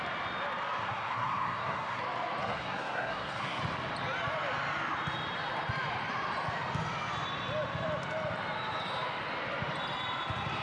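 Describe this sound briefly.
Busy sports-hall din during a volleyball match: many overlapping voices of players and spectators, with thuds of volleyballs being hit and bouncing, all echoing in a large gym.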